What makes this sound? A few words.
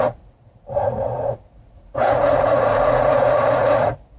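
chess computer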